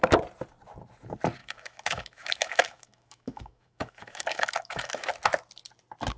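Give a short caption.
Hands handling and opening cardboard trading-card boxes on a tabletop: a string of knocks and scraping as the boxes are moved and set down.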